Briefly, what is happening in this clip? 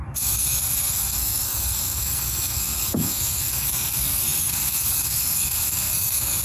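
Aerosol spray-paint can spraying.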